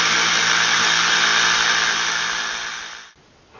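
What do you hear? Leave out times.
Electric foam cutter with a vertical reciprocating blade running steadily as it cuts through a sheet of upholstery foam, with a high whine over the motor noise.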